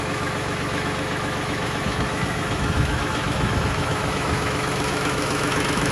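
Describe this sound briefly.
Yanmar YM1610D compact tractor's diesel engine idling steadily.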